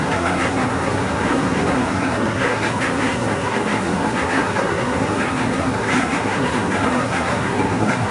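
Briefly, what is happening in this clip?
DB Class 425 electric multiple unit running along the line, heard from inside its driver's cab: a steady running noise of wheels on rails and drive.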